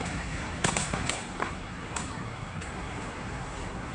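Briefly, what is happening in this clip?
Sepak takraw ball being kicked back and forth.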